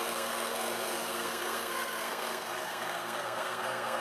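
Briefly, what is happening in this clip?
Old Craftsman table saw running on its General Electric electric motor, belt-driving the blade: a loud, steady running noise over a constant hum. It has a growling note that the owner puts down to motor bearings that should have been replaced.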